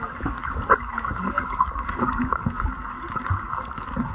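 Muffled underwater sound heard through a submerged camera: bubbling and churning water from swimmers kicking nearby, with scattered small clicks and a low rumble.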